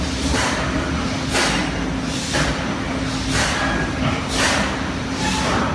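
Disco turntable amusement ride running empty: a rhythmic hiss that surges about once a second over a steady machine hum.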